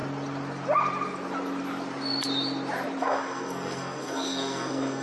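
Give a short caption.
Steady drone of the Cessna 404 Titan's twin piston engines overhead.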